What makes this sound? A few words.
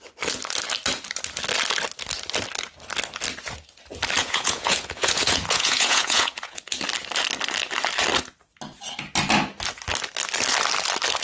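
plastic bag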